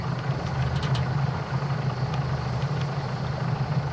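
Sailing yacht's inboard diesel engine idling steadily, a low even hum.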